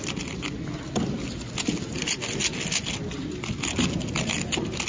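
A 4x4 speedcube being turned fast: a quick, irregular run of plastic clicks and clacks as the layers snap round.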